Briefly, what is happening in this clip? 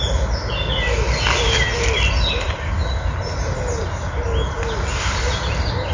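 Wild birds singing, a scatter of many short chirping notes throughout, over a steady low rumble of outdoor background noise.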